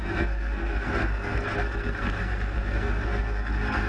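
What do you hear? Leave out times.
Austin-Healey Sprite / MG Midget ('Spridget') race car's engine at racing speed, heard from an open cockpit with wind buffeting the microphone. The engine note climbs and drops several times as the driver changes gear and lifts for corners.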